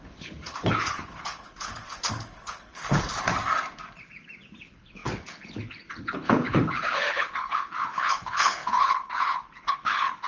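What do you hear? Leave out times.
Chickens clucking and squawking in quick runs of short calls inside a wire crate.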